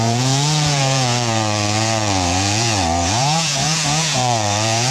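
Chainsaw running while cutting wood, its engine pitch rising and falling over and over.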